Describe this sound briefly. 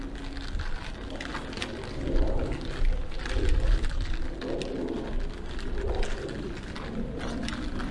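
Outdoor city street ambience: an uneven low rumble with faint scattered ticks.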